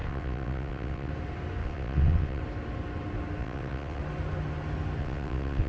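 Steady low rumble and hiss with a faint steady hum, and a brief louder thump about one and a half seconds in.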